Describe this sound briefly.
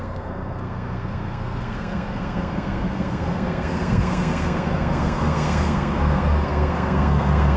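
CrossCountry Voyager diesel multiple unit passing.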